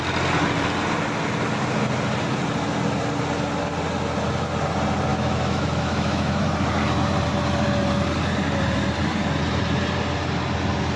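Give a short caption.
Sonalika DI-50 RX tractor's diesel engine running steadily as it works through a flooded, muddy paddy field.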